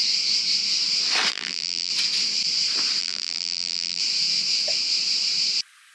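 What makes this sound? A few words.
background drone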